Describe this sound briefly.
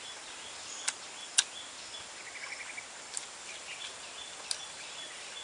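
Close-up chewing and lip-smacking from someone eating pork ribs by hand.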